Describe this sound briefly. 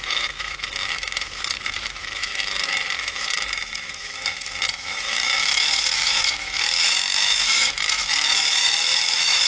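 Turbocharged flat-four engine of a Subaru WRX rallycross car, tuned with a Carberry anti-lag ROM, running hard on dirt and revving up and down, very loud in some stretches and quieter in others as the driver accelerates and lifts. Heard close to the rear of the car.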